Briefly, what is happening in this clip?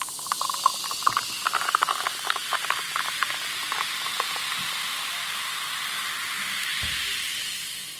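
Glass clinking a few times.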